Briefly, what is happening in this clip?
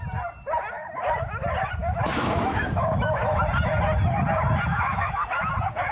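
A pack of hunting dogs yelping and barking in a dense, overlapping chorus as they bay and catch a wild boar.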